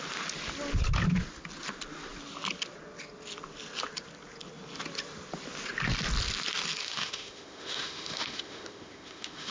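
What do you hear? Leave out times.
Close handling noise on a dry, burnt forest floor: crackling of needles, twigs and charred debris with scattered small clicks as morel mushrooms are cut with pruning snips and picked.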